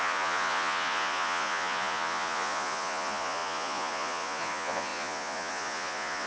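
Airbus A330-300's Rolls-Royce Trent 700 jet engines running at takeoff power during the takeoff roll: a steady rushing jet roar that eases a little midway and swells again near the end.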